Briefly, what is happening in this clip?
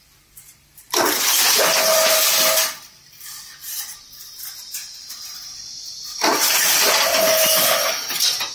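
Semi-automatic crimped wire mesh weaving machine running through its weaving cycle.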